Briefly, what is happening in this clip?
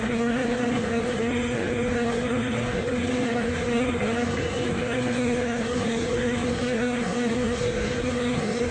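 Racing powerboat engine running flat out at a steady high pitch.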